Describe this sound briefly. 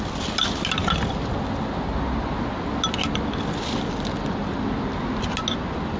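Metal spoon and utensils clinking against metal noodle bowls.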